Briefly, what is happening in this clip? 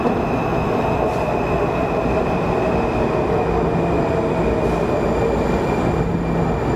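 WMATA Metro train arriving and braking to a stop: a loud, steady rumble of wheels and motors with a high whine that slowly falls in pitch as the train slows.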